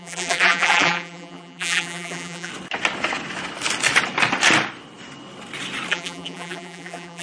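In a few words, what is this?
wrapping paper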